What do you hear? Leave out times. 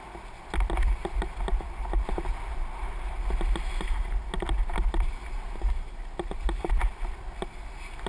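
Mountain bike riding over a rough dirt and gravel singletrack, heard from a bike- or rider-mounted camera: tyres rumbling over the ground and the bike rattling and clicking over bumps, with wind on the microphone.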